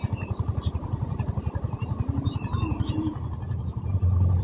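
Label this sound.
bird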